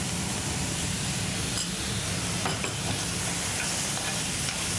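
Chicken breast strips, red onion and carrot strips sizzling steadily in hot oil in a frying pan, with a metal spoon stirring and scraping the food around the pan.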